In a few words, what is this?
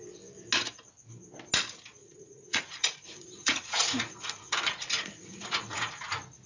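hoe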